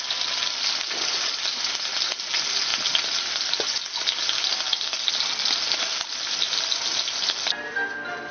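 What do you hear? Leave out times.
Pieces of meat sizzling on a grill pan over a portable gas burner.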